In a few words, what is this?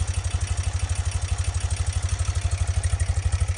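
motorcycle engine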